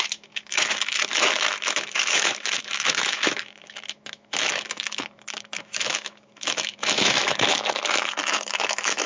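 Crinkling of a silvery anti-static plastic bag being handled and opened, in irregular bursts with short pauses between.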